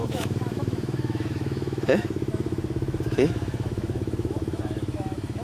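A small engine running steadily with a low, pulsing drone. Over it, a voice gives three short, sharply rising calls: about one and a half seconds in, about three seconds in, and near the end.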